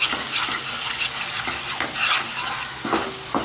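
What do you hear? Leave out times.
Tomatoes and dabeli masala sizzling in hot oil in a kadai, stirred with a wooden spatula that scrapes and knocks against the pan now and then. They are being sautéed until the raw tomato taste cooks off.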